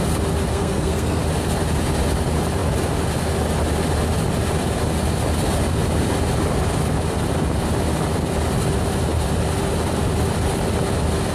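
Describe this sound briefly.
Golf cart driving at a steady cruising speed: a constant low motor hum under a steady rush of wind and road noise.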